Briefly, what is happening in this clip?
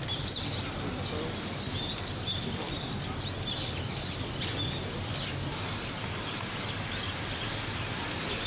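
Small birds chirping in short, high calls over a steady outdoor background hiss.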